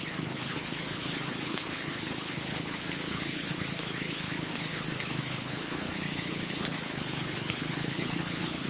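Small motorcycle engine running at low revs as the bike rolls slowly down a broken, wet road, its hum growing stronger about six seconds in. Under it, an even hiss of light drizzle with a few scattered ticks.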